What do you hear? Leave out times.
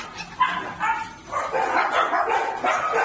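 A litter of young puppies yapping and yelping, many short high-pitched calls overlapping.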